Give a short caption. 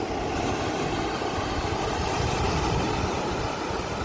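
Sea surf washing over a pebble beach.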